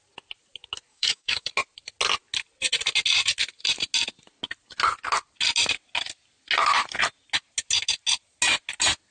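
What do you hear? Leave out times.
A dachshund eating dry food from a metal bowl: irregular bursts of crunching and scraping, with clinks against the bowl and short pauses between mouthfuls.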